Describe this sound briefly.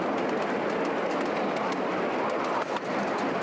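Steady rumble and clatter of a 7.25-inch gauge miniature railway train running along the track, heard from aboard the passenger cars.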